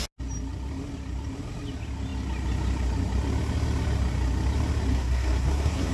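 Ford Endeavour SUV's diesel engine running slowly as it crawls up a grassy off-road track, a low steady hum growing louder as it approaches. It opens with a brief steady hiss that cuts out after about half a second.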